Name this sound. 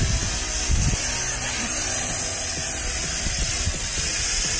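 wind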